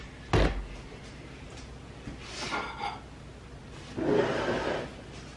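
Kitchen handling sounds: one sharp knock about half a second in, then light shuffling and a longer scuffing sound about four seconds in.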